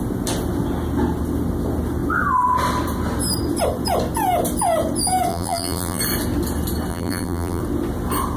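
Puppies whining: one drawn-out whine about two and a half seconds in, then a quick run of about six short whimpers, each falling in pitch. A steady low hum runs underneath.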